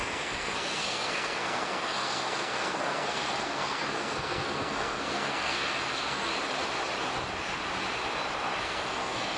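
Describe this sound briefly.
Bombardier DHC8-Q400's Pratt & Whitney PW150A turboprop engines running steadily on the ground.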